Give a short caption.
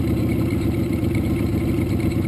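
Motorcycle engine running steadily at low parade speed, heard close up from the bike itself.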